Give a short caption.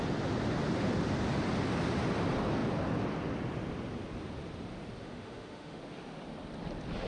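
Surf washing and foaming over a shallow reef flat around a wader's legs, in a steady rush that swells and eases as waves pass.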